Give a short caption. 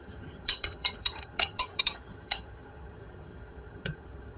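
A metal spoon clinking against crockery while sauce is spooned onto a plate.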